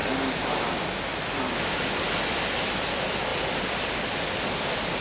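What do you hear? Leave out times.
Hurricane winds with driving rain.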